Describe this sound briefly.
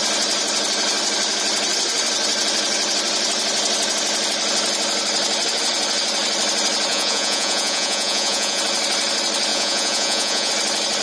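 Automatic high-speed nail making machine running steadily, a loud, fast, unbroken mechanical clatter.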